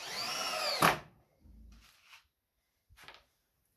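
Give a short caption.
Cordless drill-driver driving a screw into a worktable top.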